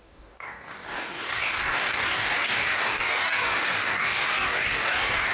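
Congregation applauding, starting suddenly about half a second in and building within a second to steady clapping.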